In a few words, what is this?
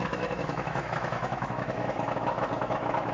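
outboard motor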